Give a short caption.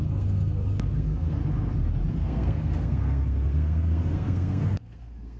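Steady low rumble of a road vehicle's engine and tyres heard from inside the cabin while driving.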